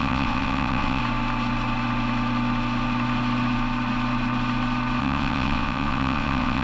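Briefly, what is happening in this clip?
Suzuki Bandit 1200's inline-four engine running at a steady motorway cruise.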